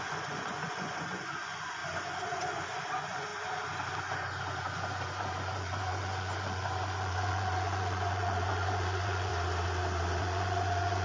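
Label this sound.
bulldozer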